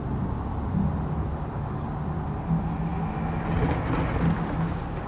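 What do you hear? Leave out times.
Road-racing bicycles of a peloton going by on brick pavers, a rush of tyres and freewheels, with a low rumble of wind on the microphone.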